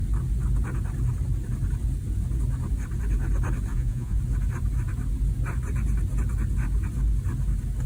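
Fine-tip pen scratching on a paper tile in many short, quick strokes, filling in inked lines. A steady low hum sits underneath.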